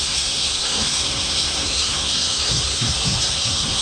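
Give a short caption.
Steam locomotive hissing steam while the train moves off, with a low rumble underneath.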